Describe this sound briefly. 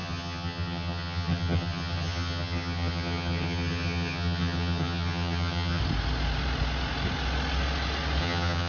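A large vehicle engine running steadily with a low hum.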